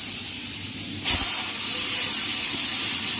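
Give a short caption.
Bodor 12 kW fiber laser cutter cutting thick stainless steel plate: a steady hissing rush from the cut, heard from outside the machine's closed enclosure.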